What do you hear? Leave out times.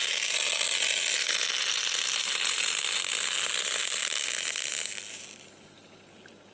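Hot steel casting flask holding still-hot aluminium plunged into a bucket of water.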